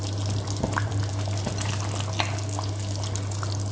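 Tomato fish soup simmering in a pot: scattered small pops and bubbling, with a few light clicks as mussels are set into the sauce, over a steady low hum.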